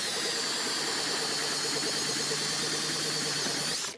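Ridgid cordless drill spinning a Pistol Bit ice auger, boring steadily down through lake ice, with a high motor whine that stops suddenly at the end.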